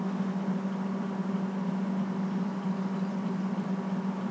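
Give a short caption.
Steady room hum from running machinery: a constant low drone with a few faint higher tones over a light hiss, unchanging throughout.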